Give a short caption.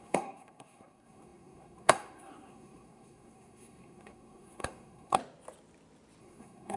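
Plastic push-pin retainers being pressed by hand into the bumper cover and splash shield, giving a series of sharp clicks and snaps at irregular intervals.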